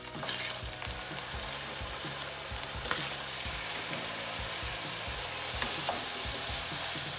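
Raw pork chops sizzling steadily in hot oil in a nonstick frying pan as they are laid in to brown. A few light clicks sound through the sizzle.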